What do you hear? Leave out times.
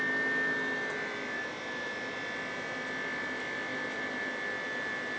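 Airbus A330 jet engine and airflow heard from a window seat beside the wing during climb-out: a steady rush with a high whine and a lower hum.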